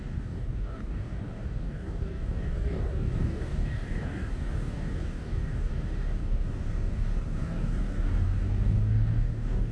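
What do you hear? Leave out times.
Steady city road traffic: cars and buses passing on a busy multi-lane road.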